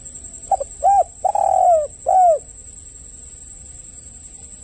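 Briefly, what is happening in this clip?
Spotted dove (tekukur) cooing.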